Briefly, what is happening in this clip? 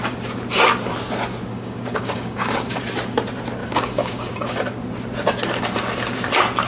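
Cardboard CPU packaging being handled: the stock cooler's small box lifted out and turned in the hands, giving soft rustles and a few sharp taps and clicks, over a steady low hum.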